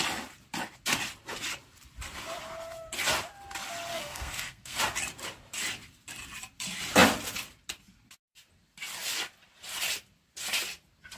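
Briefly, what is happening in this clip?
A hand trowel scraping and spreading wet concrete in a run of short, irregular strokes.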